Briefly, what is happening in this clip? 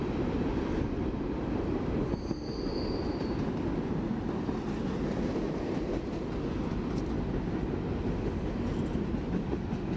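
Freight train of open-top hopper cars rolling steadily past below.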